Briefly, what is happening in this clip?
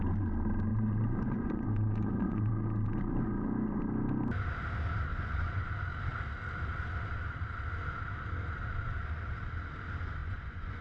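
Off-road enduro motorcycle engine running under way as heard from a camera on the moving bike.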